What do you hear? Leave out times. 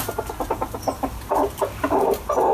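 Bantam chickens clucking in short repeated bursts while feeding, with sharp taps of beaks pecking on concrete between and among the clucks.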